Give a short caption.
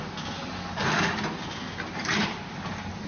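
An excavator working a pile of demolition rubble: a steady engine hum, with about half a dozen irregular crunches and clanks.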